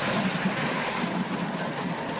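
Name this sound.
steam locomotive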